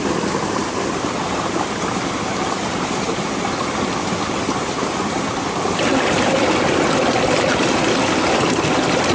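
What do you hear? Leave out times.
Spring water running and splashing over rocks in a small mountain stream, a steady rush that jumps louder and softer a few times as the shots change.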